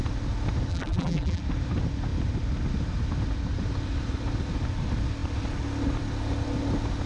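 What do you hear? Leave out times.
BMW R1150GS boxer-twin engine running steadily while riding at an even speed, under heavy wind noise on the microphone.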